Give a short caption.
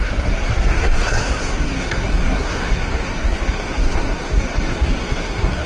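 Wind buffeting the microphone over the hiss of shallow surf washing across wet sand, with a few brief splashes.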